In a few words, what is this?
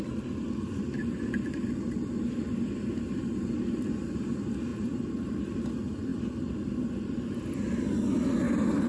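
furnace burner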